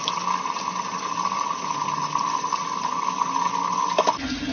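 Spiced water for dal bubbling in an aluminium pot on the stove, with a steady hiss holding a high even tone. A short click comes about four seconds in.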